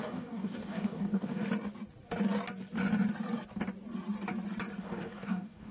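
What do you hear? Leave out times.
Flat metal spatula stirring and scraping chillies and garlic around a large aluminium pot, over a steady low hum that breaks off briefly a few times.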